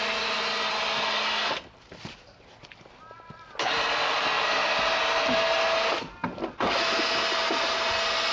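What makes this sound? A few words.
electric motor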